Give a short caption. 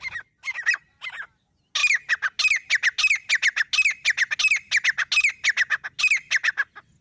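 Grey francolin calling.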